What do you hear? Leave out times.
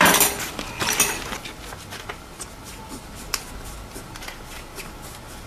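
Plastic clip-on rear mudguard being worked onto a bicycle seatpost by gloved hands.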